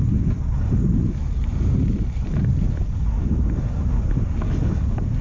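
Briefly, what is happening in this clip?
Wind buffeting the microphone of a camera on a moving bicycle: a loud, steady low rumble.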